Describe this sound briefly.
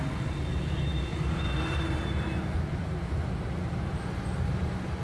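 Vehicle engine running steadily while driving, heard from inside the cabin as a constant low rumble, with tyres hissing on a wet road.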